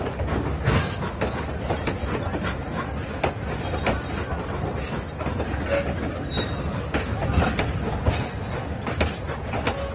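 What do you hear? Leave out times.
Narrow-gauge passenger train rolling past: steel wheels click and clatter over rail joints with a low rumble, and there are a few brief squeals from wheel flanges.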